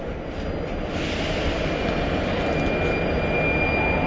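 Prague Metro 81-71M train running on the line, a steady rumble of wheels and running gear that grows a little louder. About one and a half seconds in, a thin steady high whine joins it.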